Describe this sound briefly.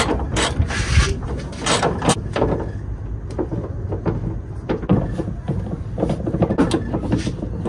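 Hand ratchet and spanner working bolts loose, clicking and scraping in short, irregular bursts.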